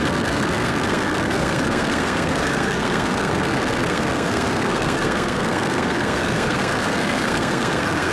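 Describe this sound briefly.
Longboard wheels rolling steadily over coarse asphalt, heard close up: a loud, constant road roar.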